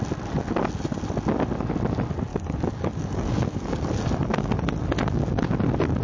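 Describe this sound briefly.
Aprilia Pegaso 650 Strada's single-cylinder engine running under way, mixed with wind buffeting the bike-mounted microphone.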